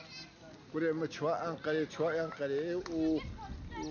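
A man speaking in bursts, with children's voices in the background and a brief high child's voice at the start.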